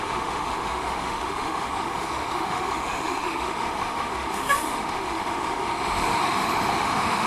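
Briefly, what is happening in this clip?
Fire engine's diesel engine running steadily as the pumper pulls away.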